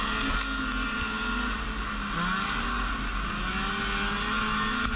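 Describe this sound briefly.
Racing snowmobile engine heard from on board, running hard at high revs; its pitch dips and climbs again many times as the throttle is eased and reopened.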